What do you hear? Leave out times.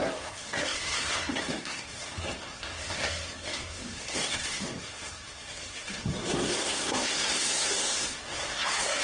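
Sections of an artificial Christmas tree being pulled out of a cardboard box: the stiff plastic branches rustle and the sections knock and scrape against the cardboard, in irregular bursts with a few sharp clicks.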